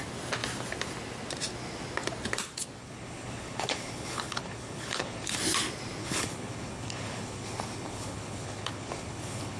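Sharp metallic clicks and clacks of an AR-15 rifle being broken down by hand: the takedown pins pushed out and the upper receiver swung open and lifted off the lower receiver. The clicks are irregular, the loudest about two and a half seconds in.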